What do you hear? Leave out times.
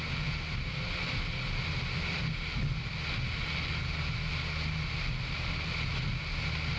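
Racing powerboat running at steady high speed: an unbroken low engine drone, with wind buffeting the onboard microphone and the hull rushing through spray.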